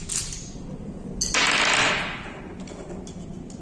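Light metallic clicks from a fretsaw's steel frame and its clamp fittings being handled, then a sharp click about one and a half seconds in followed by a brief clatter that fades out.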